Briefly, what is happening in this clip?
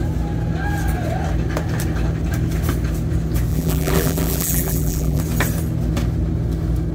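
Kittens playing on carpet: faint soft scuffles and light taps over a steady low room hum.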